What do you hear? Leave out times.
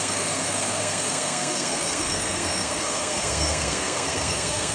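Miele S7210 upright vacuum cleaner soft-starting.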